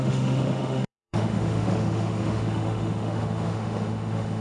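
Inside the cabin of a 1986 Nissan 200SX S12 cruising at highway speed: the steady drone of its CA20E four-cylinder engine under road and wind noise. The sound cuts out for a moment about a second in, then carries on at a slightly different pitch.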